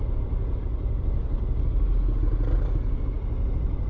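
Motorcycle riding slowly on the road, a steady low rumble of engine and road noise.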